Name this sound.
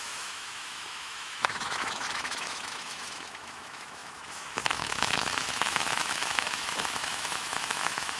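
rock boiling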